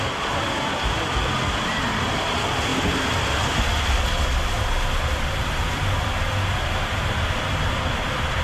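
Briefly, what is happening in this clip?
Rider sliding down an enclosed plastic tube waterslide: rushing water and the body skimming the tube make a loud, steady rushing noise with a deep rumble throughout.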